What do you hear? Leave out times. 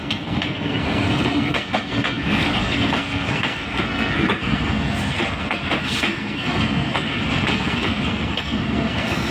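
A Pakistan Railways passenger train passing close by.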